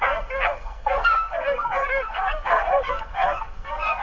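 A pack of beagles baying as they run a rabbit, many overlapping short yelps and bawls one after another with no break.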